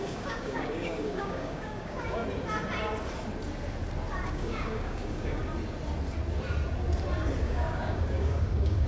hamburg dammtor - bahnhof, eingangshalle / station, entry hall
station hamburg dammtor, entry hall, early evening, busy people